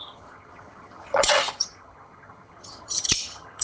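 Three sharp snaps, about one and a half seconds in, past three seconds and just before the end, each with a short rustle: cotton fabric strips being handled and laid out on a tabletop.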